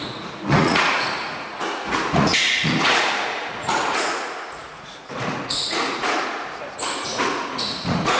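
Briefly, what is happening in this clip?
A squash rally.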